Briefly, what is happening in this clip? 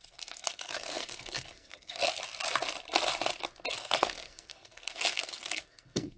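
Foil wrapper of a 2020 Bowman Draft Super Jumbo baseball card pack being torn open and crumpled by hand.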